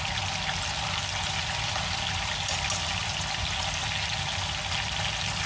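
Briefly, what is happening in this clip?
Fish head frying in hot oil in a non-stick pan: a steady sizzle.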